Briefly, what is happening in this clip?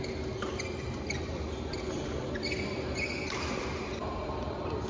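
Badminton doubles rally in a large sports hall: sharp racket-on-shuttlecock hits.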